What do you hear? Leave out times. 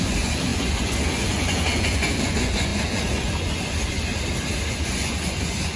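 Freight train wagons rolling past at close range: steady clickety-clack of wheels over the rail joints over a low rumble.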